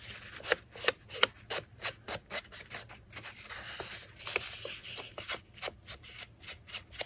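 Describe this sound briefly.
Foam-padded ink blending tool rubbing and dabbing along the edge of a paper page: a faint, quick run of short scratchy strokes and taps.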